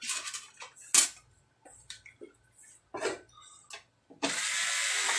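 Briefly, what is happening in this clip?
Small cordless electric screwdriver driving screws into a power amplifier's metal top cover.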